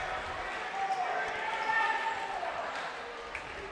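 Gymnasium ambience during a basketball game: crowd murmur with faint distant voices calling out from the stands or benches, and a faint knock about three and a half seconds in.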